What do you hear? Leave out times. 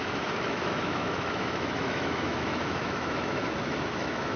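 Parked diesel semi trucks idling, a steady loud rumble with a faint steady hum on top.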